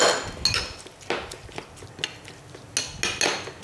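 Light clinks and knocks of a metal spoon against a ceramic bowl and kitchen worktop: a short scrape near the start, then a scatter of small, sharp ticks.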